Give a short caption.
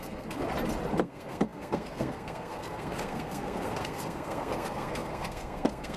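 Wheels of a steam-hauled museum train rolling slowly over the track, a steady rumble with scattered sharp clicks as they pass the rail joints.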